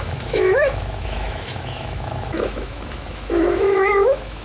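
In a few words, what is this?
cat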